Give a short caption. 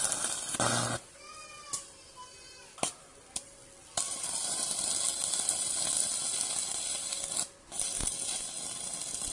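Lotus inverter welding machine set to 150 amps, its arc cutting through 18 mm steel.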